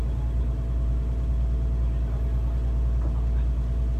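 Fishing boat's engine running steadily under way, a deep, even drone.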